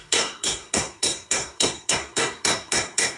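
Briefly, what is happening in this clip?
Hammer striking a sheet-metal ramrod thimble blank clamped in a bench vise, bending it over to shape.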